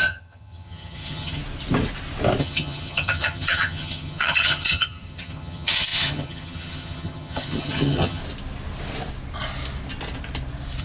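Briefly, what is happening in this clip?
Light hammer taps on metal as a clutch part is tapped into place, with scattered tool clinks.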